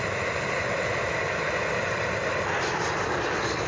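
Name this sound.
motor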